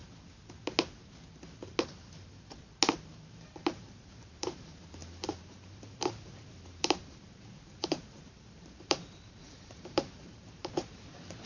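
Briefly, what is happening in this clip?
Punch needle (aguja mágica) stabbing through fabric stretched taut in an embroidery hoop.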